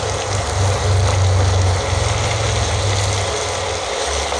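Stuffed bitter gourds and onion-tomato masala sizzling as they fry in mustard oil in a pan, over a steady low hum.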